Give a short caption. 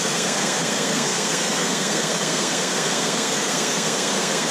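Small waterfall rushing steadily over rocks.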